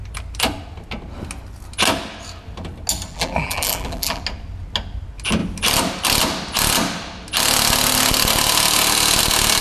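Scattered metal clicks and clinks of tools on a shock-mount bolt. Then, about seven and a half seconds in, a cordless impact wrench hammers for about two and a half seconds and cuts off. It is driving the bolt in its low-torque safety mode, which cannot reach the 100 ft-lb spec.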